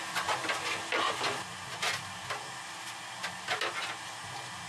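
Hollow 3D-printed PLA fuselage sections handled and fitted together: a scatter of faint plastic taps and clicks, the sharpest knock about three and a half seconds in.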